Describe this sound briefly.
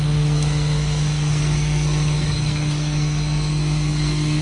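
Heavy diesel engine of construction machinery running at a constant speed, a steady low drone.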